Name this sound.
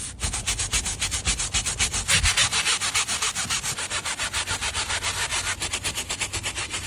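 scrubbing brush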